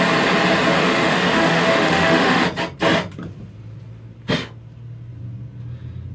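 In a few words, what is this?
propane torch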